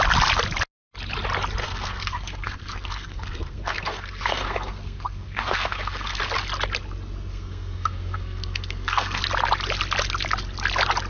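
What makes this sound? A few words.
fish splashing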